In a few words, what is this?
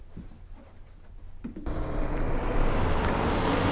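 car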